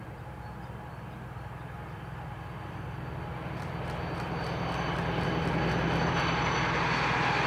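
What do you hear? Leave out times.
DB class 218 diesel-hydraulic locomotive hauling a train of double-deck coaches, its diesel engine droning and growing steadily louder as it approaches.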